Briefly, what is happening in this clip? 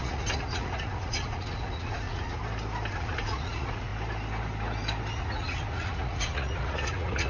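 JCB JS81 tracked excavator's diesel engine idling with a steady low hum, with frequent irregular sharp clicks over it.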